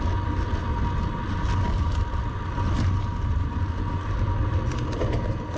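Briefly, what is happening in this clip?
Wind noise on the microphone of a bicycle-mounted camera, with road noise from riding on tarmac.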